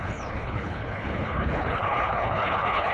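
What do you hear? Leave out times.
Twin-engine Boeing 767-300ER jet airliner passing by as it arrives to land.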